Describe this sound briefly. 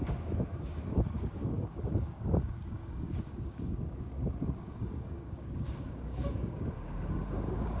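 Mack MR rear-loader garbage truck's diesel engine running as the truck pulls away and creeps along the street, with air-brake hisses and clanks in between.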